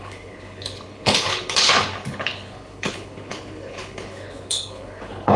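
Irregular clicks, taps and knocks from kitchen items being handled and set down on the counter beside the blender, loudest about one and a half seconds in and again just before the end.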